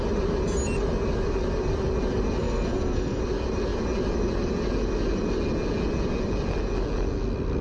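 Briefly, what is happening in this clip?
Wind rushing over the microphone and tyre noise of a bicycle being ridden: a loud, steady rush with a steady hum.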